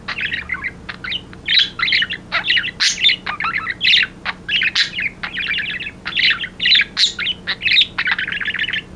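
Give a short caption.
Pet budgerigar warbling and chattering nonstop: a rapid, unbroken run of chirps, clicks and squeaky notes.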